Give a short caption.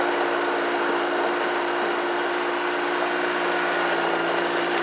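ATV engine running at a steady speed while riding over rough trail.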